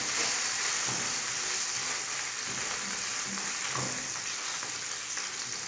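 Sliced sausage sizzling steadily in hot ghee in a nonstick frying pan, stirred around with a silicone spatula.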